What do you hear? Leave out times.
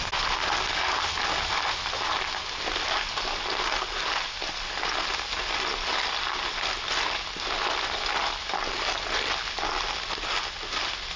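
Food sizzling and crackling as it fries in a pan.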